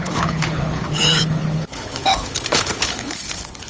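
Steady low hum of store freezers, with a brief high-pitched vocal sound about a second in. The hum cuts off suddenly just under two seconds in, giving way to outdoor parking-lot noise with a single sharp click.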